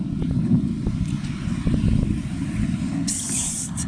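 City street noise: a steady low rumble of traffic with a few faint knocks. A short burst of loud hiss comes near the end.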